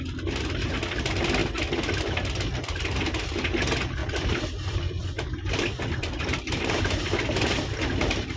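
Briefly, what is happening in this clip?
Car driving slowly on a bumpy gravel dirt track, heard from inside the cabin: the engine runs steadily under a rumble of tyres on the gravel, with frequent small knocks and rattles from the rough surface.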